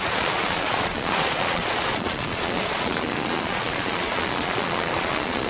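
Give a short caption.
A steady, loud rushing noise with no clear tone or rhythm.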